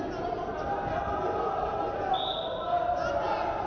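A referee's whistle blown once, briefly, about two seconds in, restarting the wrestling bout, over the voices of coaches and crowd in a large hall. A low thump comes near the end as the wrestlers lock up.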